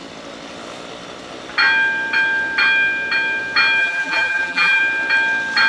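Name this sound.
crossing bell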